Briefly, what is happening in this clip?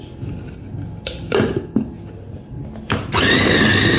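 Electric mini chopper with a glass bowl grinding raw chicken thigh meat with seasonings.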